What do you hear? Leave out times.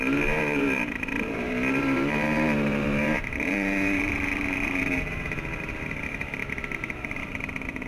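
Small dirt bike engine revving up and down as it rides through the gears.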